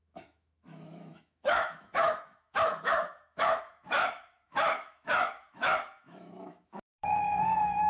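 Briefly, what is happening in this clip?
A toilet flushing.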